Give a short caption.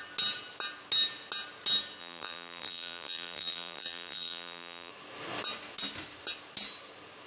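Hammer blows on a steel drift knocking the remains of a broken, seized spark plug out of its channel in a cylinder head.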